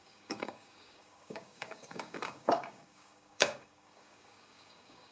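Knives being handled and set down on a clear plastic organiser box of beads: a scattered run of light clicks and clatters, the sharpest about three and a half seconds in.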